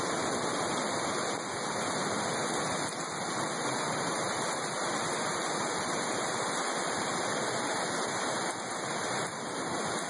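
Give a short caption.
Heavy rain pouring steadily in a storm.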